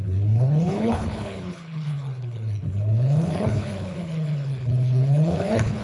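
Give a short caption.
Kia Stinger's engine revved again and again through a cat-back exhaust with Sirrush high-flow mufflers: about a dozen quick blips, each rising in pitch and falling back. A few sharp cracks are heard among the revs.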